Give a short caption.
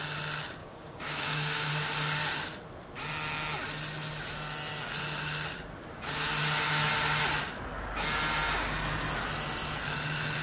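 Lego electric motors whirring through their gears in a programmed sequence.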